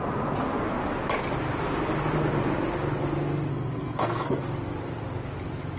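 A steady low mechanical rumble, with three sharp knocks: one about a second in and two in quick succession past the middle.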